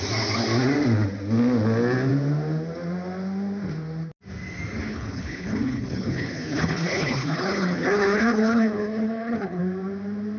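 Rally car engines revving hard, the pitch dipping as the throttle is lifted and then climbing steadily as the car accelerates away. A sudden cut about four seconds in starts another car's pass, its engine note rising and falling several times.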